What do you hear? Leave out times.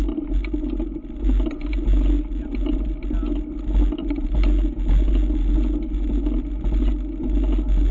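Mountain bike rolling up a gravel track, heard through a camera mounted on the bike: a loud, steady rumble with fine crunching and rattling from the tyres on loose stones.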